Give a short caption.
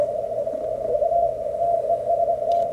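HF transceiver's receiver audio while tuning across the 20-metre CW segment: band-noise hiss squeezed through a narrow CW filter, with a few faint clicks.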